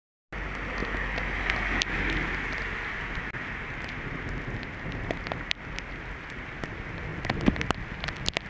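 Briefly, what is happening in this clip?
Heavy rain hissing on asphalt and paving, with scattered sharp ticks of hailstones striking hard surfaces.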